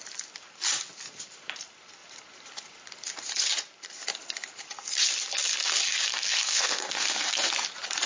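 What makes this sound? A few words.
card packet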